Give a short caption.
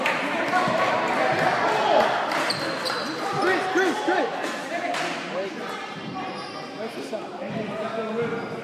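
Basketball game in a gym: a ball bouncing on the hardwood floor again and again, with players and spectators talking and calling out, all echoing in the large hall.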